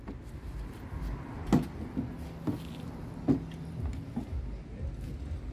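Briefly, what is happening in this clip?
Kayak rudder hardware being handled by hand: a wing screw is undone and the rudder fitted, giving scattered clicks and knocks of plastic and metal parts.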